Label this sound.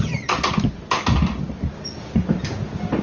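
door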